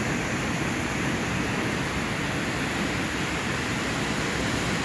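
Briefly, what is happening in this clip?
Partly ice-covered waterfall rushing steadily into its plunge pool, an even, unbroken noise of falling water.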